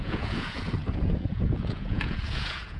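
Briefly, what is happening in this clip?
Wind buffeting the microphone over choppy open water, with waves washing against the hull of a drifting boat.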